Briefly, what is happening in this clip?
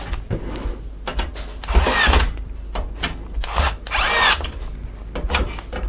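Hand screwdriver tightening the radiator mounting screws on a PC case top panel: irregular bursts of scraping and clicking as each screw is turned, with short pauses in between.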